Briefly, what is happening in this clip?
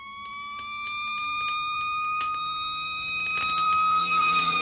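A siren winding up.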